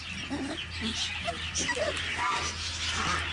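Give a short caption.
Five-week-old cocker spaniel puppies giving a few short, high yips.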